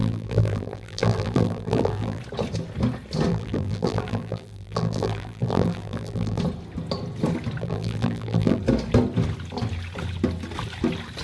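Tap water running into a stainless steel sink bowl while hands rub and toss raw chicken feet under the stream, with irregular splashing and wet knocking. It cuts off abruptly near the end.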